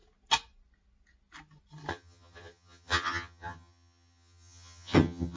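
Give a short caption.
Short clicks and metallic clinks of antique clockwork parts being handled, the spit jack's steel mainspring barrel and brass gear wheel.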